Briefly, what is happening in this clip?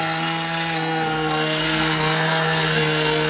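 A small motor running at a steady pitch.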